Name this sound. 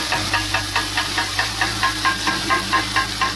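frying oil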